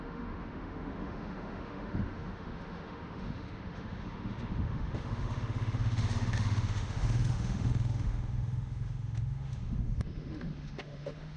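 A motorcycle passes on the road, its engine getting louder to a peak about five and a half to seven and a half seconds in and then fading away.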